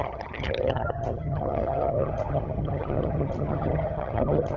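Lake water sloshing and lapping against a camera held at the surface among swimmers, with a low rumble of water on the microphone and short, sharp splashes about once a second.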